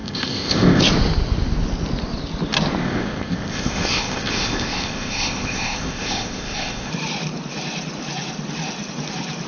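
A spinning reel's bail clicks shut about two and a half seconds in, then the reel whirs steadily as it is cranked to retrieve the lure.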